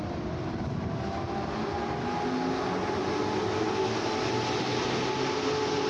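EP07 electric locomotive and its passenger coaches running past close along a station platform: a rumble of wheels on the rails with a steady hum over it, growing louder as the locomotive goes by.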